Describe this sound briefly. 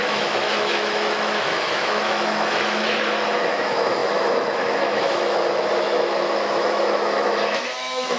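Hand-held immersion blender running in a stainless steel bowl, pureeing cooked butternut squash to get rid of the chunks.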